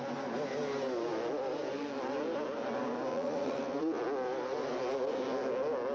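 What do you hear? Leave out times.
Several 250cc two-stroke motocross bikes racing, their engines revving up and down as they overlap, with the high, buzzing note of two-strokes.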